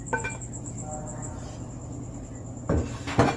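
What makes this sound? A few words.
pots and pans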